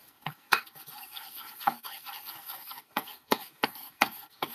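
Irregular light clicks and knocks, about nine in all, from kitchen utensils and objects being handled.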